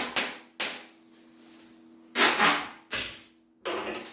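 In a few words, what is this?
packing tape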